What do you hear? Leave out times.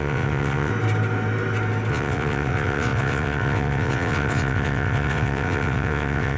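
Tractor engine running steadily under load while pulling a disc harrow through dry soil.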